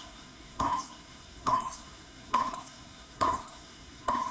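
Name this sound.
ticking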